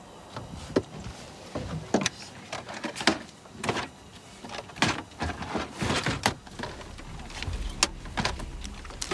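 Scattered knocks and clatters of feet and gear on a boat deck as the crew moves about and handles ropes and equipment, over a low rumble that grows louder near the end.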